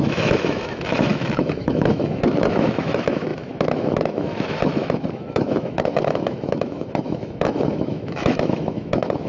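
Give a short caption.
Fireworks display going off: many sharp bangs and crackles in quick succession as aerial shells and crackling stars burst and overlap.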